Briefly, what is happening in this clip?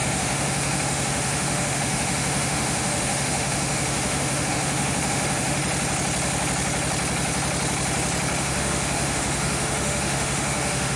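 Large band sawmill running as its blade rips lengthwise through a huge teak log, a constant loud mechanical drone.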